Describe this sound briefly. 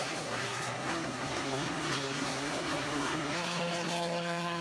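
A pack of vintage race cars running flat out in a group, several engine notes overlapping and rising and falling in pitch as the cars accelerate and shift gears.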